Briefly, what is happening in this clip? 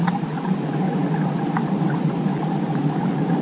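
Muffled underwater ambience: a steady low rush of water noise with faint, scattered ticks.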